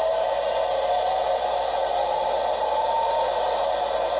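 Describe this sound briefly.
Sound-fitted 00-gauge APT-E model playing its gas-turbine sound.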